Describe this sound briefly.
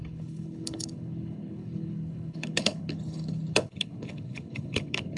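Small clicks and taps of a screwdriver backing the case screws out of an old Weller soldering gun, with the screws and the gun's hard casing being handled.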